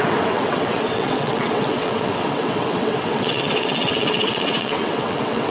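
A faint, short, rapid trill, about a second and a half long, a little past halfway through, over quiet outdoor background.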